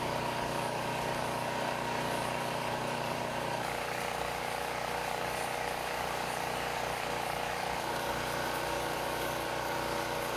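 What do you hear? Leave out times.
Predator 4000 portable generator's single-cylinder engine running steadily under load on propane fed from gas-grill parts, a smooth, even running note.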